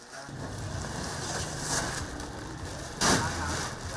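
Low-level handling noise of woven plastic sacks and dried herb roots rustling as they are packed by hand, over a low steady hum, with a louder rustle about three seconds in.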